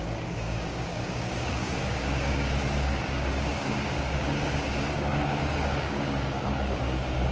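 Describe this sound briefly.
Single-engine floatplane's propeller drone as it comes in and lands on the water.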